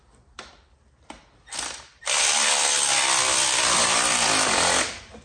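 A handheld power tool, most likely an electric or air ratchet working a fastener on the engine. A brief spurt comes first, then a steady run of nearly three seconds, its motor pitch rising slightly, before it stops.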